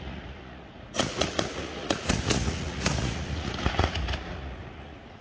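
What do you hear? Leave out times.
Aerial firework shells bursting in rapid volleys.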